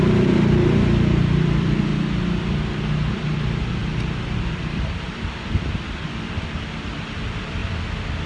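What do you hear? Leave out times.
Passing motor traffic.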